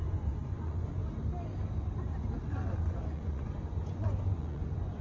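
Outdoor urban ambience: a steady low rumble, with faint voices in the background.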